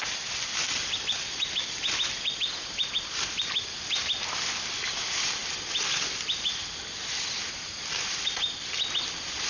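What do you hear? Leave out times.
Outdoor ambience: a steady, high insect drone that breaks off now and then.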